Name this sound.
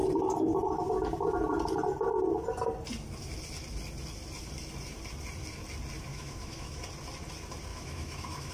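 sink water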